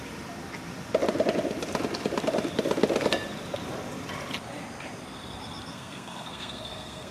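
A rapid run of hollow slaps lasting about two seconds, starting about half a second in: a silverback western lowland gorilla beating his chest. A faint high trill follows near the end.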